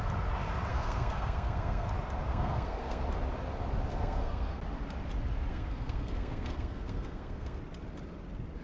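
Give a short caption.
Wind buffeting the microphone of a bicycle rider's camera on the move, with road and traffic noise underneath.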